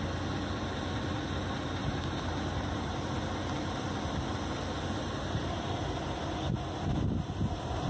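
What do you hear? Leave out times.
Steady low outdoor rumble.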